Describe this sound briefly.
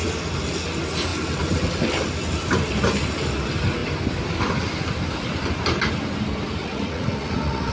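Diesel engine of a Liebherr crawler excavator running as it loads soil into a steel tipper truck bed, the engine surging under load as the hydraulics work, with a few sharp knocks and clatter of earth and stones landing.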